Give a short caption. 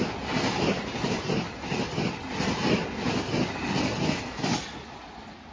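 WAP-7 electric locomotive's horn sounding in four long blasts, each louder as the train approaches.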